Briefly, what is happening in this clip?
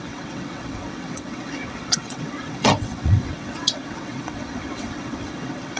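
A few scattered light taps and clicks of cardboard matchboxes and a card piece being handled and pressed into place on a wooden tabletop.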